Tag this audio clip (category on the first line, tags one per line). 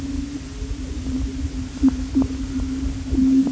Soundscapes > Nature
field-recording
frozen
ice
ice-fissures
lake